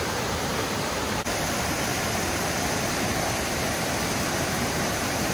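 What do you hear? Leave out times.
Mountain creek rushing over rocks and small cascades: a steady, even rush of white water.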